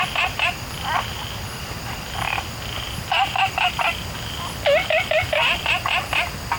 Frogs chirping, Insects called, Small ecological pool
Zoom H2n MS+XY
Puli Township, 桃米巷11-3號